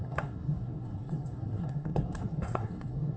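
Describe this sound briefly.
Small screwdriver driving a screw into a 3D-printed plastic enclosure: scattered faint clicks and scrapes, over a steady low hum.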